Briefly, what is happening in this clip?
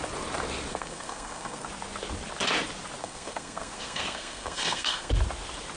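Light rain pattering steadily.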